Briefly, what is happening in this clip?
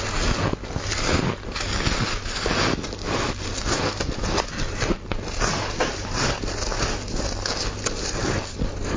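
Soft, powdery white ice being bitten off a block and chewed.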